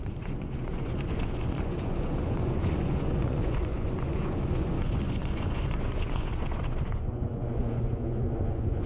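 Wind rushing over the GoPro microphone with bicycle tyre noise on the road, on a moving bike. Near the end the tyres hum steadily across a steel grate bridge deck, and the rush drops off suddenly just before the end.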